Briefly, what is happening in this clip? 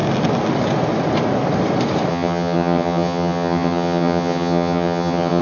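Steady cabin noise inside a Boeing 747-8I airliner in descent: the drone of its GEnx turbofan engines and the airflow rushing past the fuselage.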